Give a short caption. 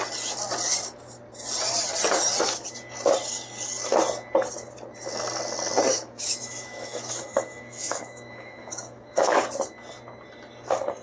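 Traxxas TRX-4M Bronco mini RC crawler climbing over hard 3D-printed plastic rocks: irregular scraping, knocking and clattering as its tires and chassis grind and drop against the rock pieces, over a faint steady high whine.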